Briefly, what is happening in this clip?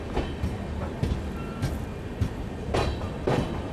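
Express train running, heard from on board.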